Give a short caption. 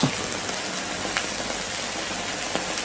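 Laptop sizzling and crackling as molten lava burns into it, a steady hiss dotted with small pops.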